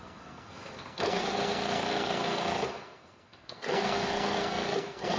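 Brother industrial single-needle lockstitch sewing machine stitching a seam: two steady runs, the first about a second in and the second after a short stop, each lasting about two seconds.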